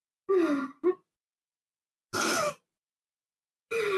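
A woman's sighs and a breathy gasp as she is overcome with emotion: a falling sigh about half a second in, a breathy gasp about two and a half seconds in, and another falling sigh near the end, with dead silence between them.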